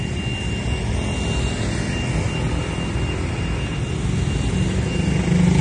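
Steady low engine rumble of a motor vehicle, growing a little louder near the end, with a faint thin high whine in the first half.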